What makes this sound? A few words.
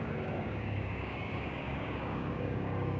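vehicle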